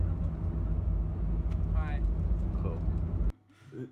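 Steady low rumble of a coach's engine and road noise heard from inside the passenger cabin. It cuts off abruptly near the end.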